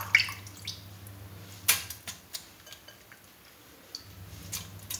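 Raw mutton pieces being put into a steel pressure cooker with onion paste and oil: a few faint clicks and knocks, the sharpest about two seconds in, over a steady low hum.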